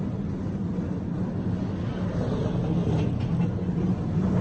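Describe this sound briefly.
NASCAR Cup Series stock car V8 engines running steadily at low speed as the cars roll past in low gear, a deep even drone throughout.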